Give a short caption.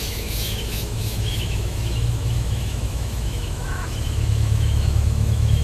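Short bird calls at scattered intervals over a steady low rumble.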